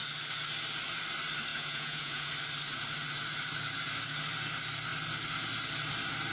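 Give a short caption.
Steam locomotive venting steam.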